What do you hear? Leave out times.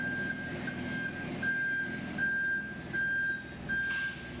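Wacker Neuson 803 mini excavator's travel alarm beeping in a regular rhythm while the machine tracks, over its Yanmar three-cylinder diesel engine running steadily.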